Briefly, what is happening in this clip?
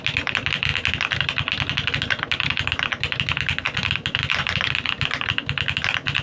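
Fast, continuous typing on a Bubble75 mechanical keyboard with Krytox-lubed 43 Studio OPBlack linear switches on a polycarbonate plate and clone GMK Shoko keycaps: a dense run of keystrokes, broken by a few brief pauses.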